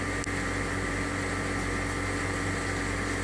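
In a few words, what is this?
machine hum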